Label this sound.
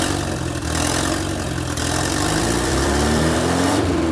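truck engine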